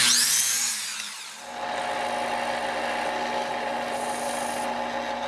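Woodworking power tools at low volume: a miter saw running and dying away after a crosscut in cherry. About one and a half seconds in, a bandsaw takes over, running with a steady motor hum.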